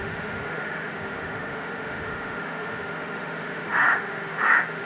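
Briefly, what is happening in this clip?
A crow cawing in three bouts of three or four short, harsh calls each, over a steady low hum.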